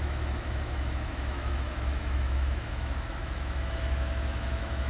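Heavy-haul semi tractor's diesel engine running at low speed with a low, steady rumble as the rig creeps forward under a load. A faint steady whine joins about four seconds in.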